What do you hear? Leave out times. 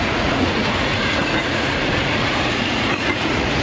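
Intermodal freight train of trailer-carrying flatcars rolling past close by at speed: a steady, loud noise of steel wheels on rail, with a few brief clanks.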